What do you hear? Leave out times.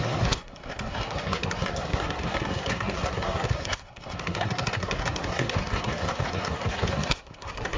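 Small single-cylinder vintage stationary engines running steadily, one belt-driving a water pump.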